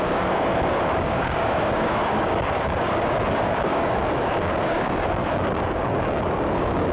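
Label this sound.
race car engine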